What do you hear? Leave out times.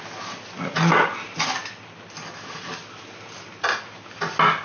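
Kitchen knife cutting down through a log of bread dough, its blade knocking on the wooden table in short sharp strikes, about six in all.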